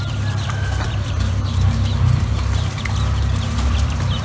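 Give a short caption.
Pekin ducklings peeping and pecking at seed in an aluminium bowl.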